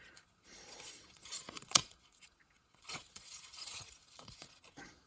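Cardboard hockey trading cards sliding and flicking against each other as a stack is flipped through by hand: faint rustles with a sharp card snap about two seconds in.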